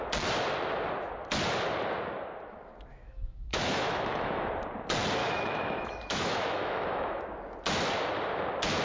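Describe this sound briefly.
M1 Garand rifle in .30-06 firing about a dozen single shots in quick succession.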